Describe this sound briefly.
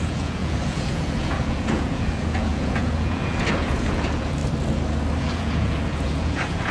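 Diesel engine of heavy earthmoving machinery working under load.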